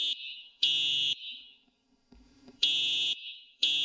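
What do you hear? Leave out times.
Simplex fire alarm horn sounding the code-3 temporal pattern: three short blasts, a pause.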